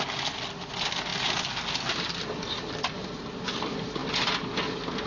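Close-up paper rustling and crinkling with many sharp crackles, from a folded paper chart being handled and a sandwich being unwrapped from its paper. A faint steady hum runs underneath.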